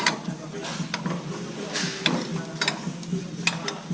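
Irregular metal clicks and clinks of a tractor's three-point hitch lower link arm and its fittings being handled as the arm is lined up with a weight box's mounting pin, over a low steady hum.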